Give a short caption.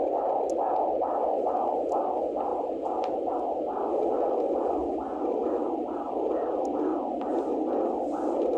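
Handheld fetal Doppler monitor playing an unborn baby's heartbeat at 38 weeks of pregnancy.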